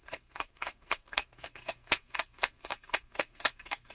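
A tarot deck shuffled by hand: a quick, even run of card clicks, about seven or eight a second, without a break.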